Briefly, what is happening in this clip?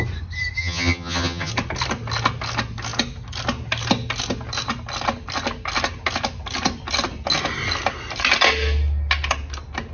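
Hand ratchet clicking in quick runs as it turns the bolts fastening a Mopar A833 four-speed transmission to the bellhousing.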